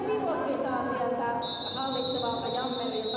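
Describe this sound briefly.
Voices talking in a large hall.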